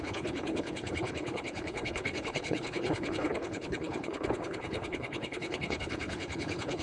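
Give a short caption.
Fishing boat's engine running steadily at idle, an even mechanical hum with no change in speed.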